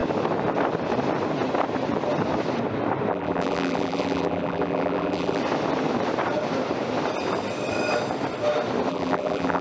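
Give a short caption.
Wheels of a vintage metre-gauge passenger train running along the track, with flange squeal from the wheels on a tight curve.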